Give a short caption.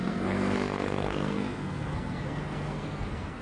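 Street traffic: motor vehicles passing close by.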